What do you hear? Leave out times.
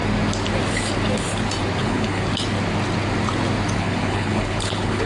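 Light clicks and taps of chopsticks against a plate as fried chicken is pulled apart and laid on the noodles.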